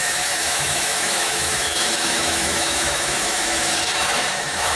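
A plastic snack packet crinkling without a break as a rhesus macaque rummages and tugs at it, loudest about four seconds in.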